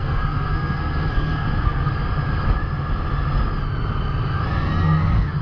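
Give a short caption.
Big-block Chevy V8 jet boat engine running at speed.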